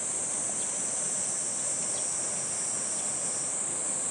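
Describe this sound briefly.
Dense chorus of cicadas buzzing without a break, a high continuous drone, with a lower part of the chorus dropping out and coming back a few times. A steady rushing noise lies underneath.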